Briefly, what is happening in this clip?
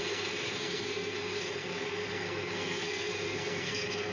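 Wood lathe running with a steady hum as a hand-held turning tool cuts a long spinning wooden blank, giving a continuous scraping hiss of wood being shaved. The cutting noise eases off briefly several times as the tool lifts from the wood.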